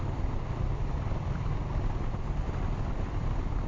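Harley-Davidson Heritage Softail's V-twin engine running at a steady cruise, with wind rushing over the microphone.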